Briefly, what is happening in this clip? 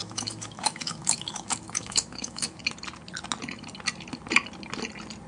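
Close-up eating sounds of taro milk tea with chewy tapioca pearls spooned from a glass bowl with a wooden spoon: wet slurps, mouth smacks and chewing, with a light clink of spoon on bowl.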